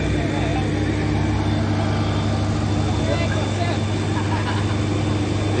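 A fire truck's engine idling: a steady low hum that holds level throughout, with scattered voices of people standing nearby.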